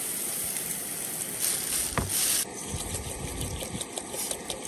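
Water poured from a plastic bottle into an aluminium pot of rice, with wind buffeting the microphone. There is a single knock about two seconds in, and many small ticks and taps from about halfway through.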